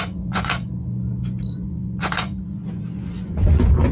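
Canon EOS Rebel T100 DSLR taking pictures: sharp mirror-and-shutter clicks at the start, again about half a second later and about two seconds in, with a short high focus-confirmation beep just before the last one. Handling bumps near the end.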